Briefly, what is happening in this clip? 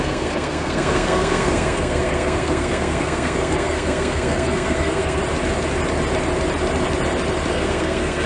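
Tractor-powered AGRAR ex-bag silo-bag unloader running steadily, its auger conveying stored grain out of the bag and up the spout into a trailer, with the tractor engine running under load.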